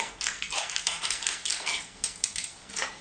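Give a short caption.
Aluminium foil crinkling as it is unwrapped and handled.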